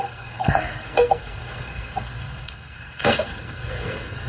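Scattered small clicks and taps of fly-tying tools (scissors and the like) being handled at the vise, about nine in all, the loudest a sharp click a little under three seconds in.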